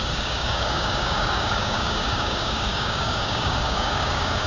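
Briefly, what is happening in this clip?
Steady outdoor ambience from an open-air nest camera microphone: an even hiss with a constant high-pitched hum running through it, with no distinct calls or knocks.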